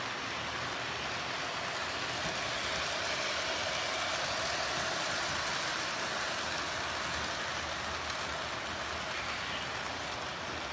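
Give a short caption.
Electric model trains running on a layout's metal track: a steady rolling rumble and motor hum, with small swells as trains pass nearby.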